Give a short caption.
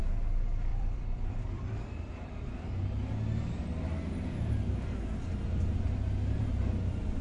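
Karosa B961E articulated city bus heard from inside the passenger cabin while driving: the diesel engine runs steadily under load.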